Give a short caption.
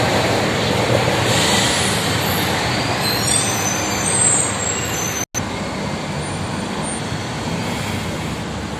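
Street traffic with a city bus driving past close by.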